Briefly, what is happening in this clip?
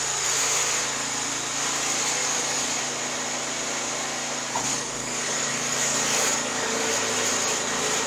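Walk-behind lawn aerator's Predator gas engine running steadily under load as the machine is driven about on its belt drive. The engine note shifts a few times. This is a test run to see whether the loose, slipping drive belt now holds.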